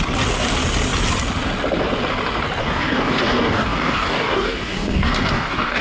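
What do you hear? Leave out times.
Mountain bike ridden fast over a wooden boardwalk and onto dirt trail: steady tyre rumble with the bike rattling and knocking over the boards.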